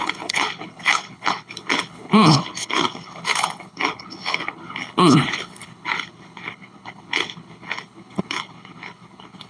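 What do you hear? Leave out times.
Crunching and chewing on a solid chunk of cornstarch.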